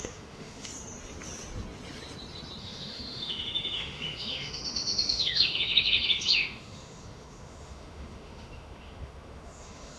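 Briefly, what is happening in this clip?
A bird singing.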